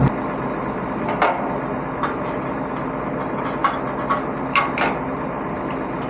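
Light, irregular metal clinks of a hand tool on a truck's side underrun guard bracket as the loose guard, whose nut fell off, is refastened. A truck's diesel engine idles steadily underneath, and a louder sound cuts off just after the start.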